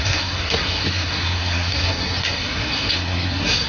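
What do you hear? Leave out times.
Close-miked eating.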